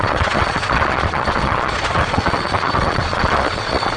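Water rushing and splashing along the hull of a small boat underway, a dense uneven crackling hiss over a low rumble, with wind buffeting the microphone. A faint steady high whine runs underneath.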